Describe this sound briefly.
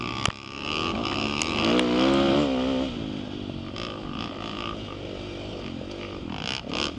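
Motocross dirt bike engine revving up and falling back again and again as it is ridden hard round a dirt track, heard close up from the rider's helmet camera.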